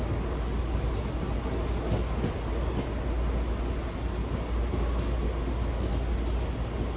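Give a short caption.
Washington Metro railcar running at speed, heard from inside the car: a steady low rumble of the wheels and running gear on the track.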